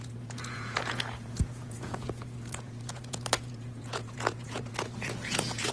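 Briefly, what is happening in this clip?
A raccoon chewing and crunching a crunchy snack held in her paws: a run of faint, irregular crunches and bites.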